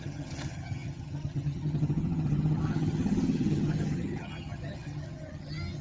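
A motorcycle engine passing close by, growing louder to a peak about two to three seconds in and then fading away, amid street voices.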